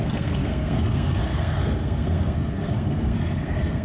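Steady low rumble inside a truck cab, with the engine running and strong gusting wind buffeting the vehicle.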